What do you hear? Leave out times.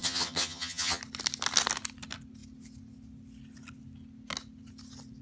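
Plastic trading-card pack wrapper crinkling as it is torn open and pulled off the cards.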